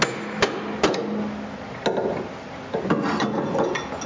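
Hammer blows on the bottom of a car's rear shock absorber to knock it off its lower mounting stud: three sharp metal strikes in quick succession, then lighter irregular clanks as the shock comes loose.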